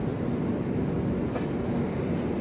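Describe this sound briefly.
Express train's coaches running on the rails as the train enters a station: a steady rumble with scattered sharp clacks from wheels passing over rail joints and points.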